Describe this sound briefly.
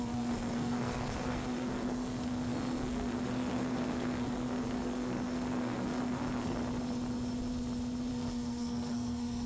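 QAV400 quadcopter's electric motors and propellers in flight, heard loud and close from the camera on board: a steady hum with one strong unchanging tone.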